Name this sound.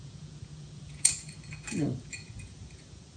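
wrench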